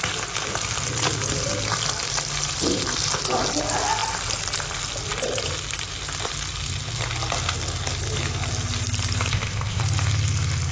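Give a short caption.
Small whole fish shallow-frying in hot oil, sizzling and crackling steadily with frequent sharp spits and pops.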